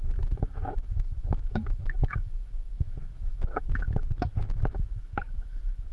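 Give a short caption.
Water sloshing and clunking in a carried water bottle, in irregular bursts of knocks and gurgles as the climber scrambles over rock, over a steady low wind rumble on the microphone.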